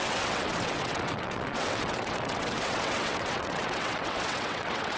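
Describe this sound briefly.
Loud, steady rush of wind and road noise from a car driving at speed, with wind buffeting the phone's microphone held at the car window.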